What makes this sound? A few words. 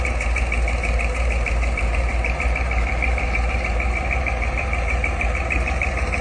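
diesel locomotive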